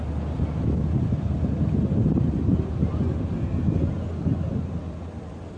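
Wind on the microphone over a steady low rumble, with indistinct voices in the background; it eases somewhat near the end.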